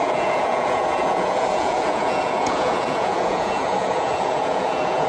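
Radio-controlled scale heavy-haulage truck running as it slowly tows a lowloader, giving a steady mechanical drive noise.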